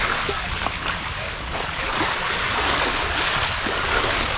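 Sea waves washing steadily on the shore, an even rushing hiss with no distinct breaks.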